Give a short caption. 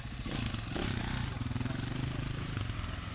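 Enduro motorcycle engines running, their pitch shifting a little.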